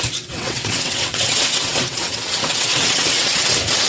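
Brown packing paper crinkling and rustling as it is unwrapped and crumpled by hand, in irregular crackles.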